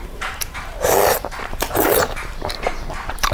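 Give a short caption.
Close-miked eating sounds: chewing and biting on snail curry and rice, with scattered small clicks and several louder short noisy mouth sounds.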